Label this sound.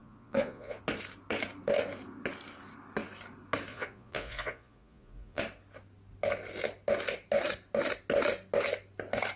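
plastic container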